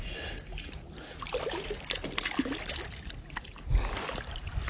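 Water splashing and sloshing in the shallows as a hooked trout thrashes near the landing net, with a few heavier splashes near the end.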